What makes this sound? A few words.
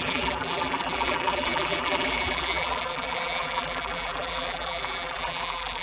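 tractor engine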